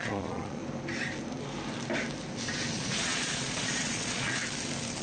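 A putty scraper strokes the dried guobian rice-batter sheet off the hot sides of a wok into the boiling broth, a few short scrapes at first. From about two and a half seconds in comes a louder sizzling hiss as the batter and liquid meet the hot iron.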